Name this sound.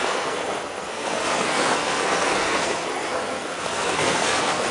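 sea waves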